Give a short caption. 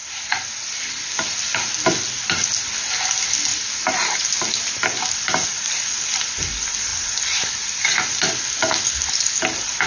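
Panch phoron sizzling in hot oil in a nonstick frying pan.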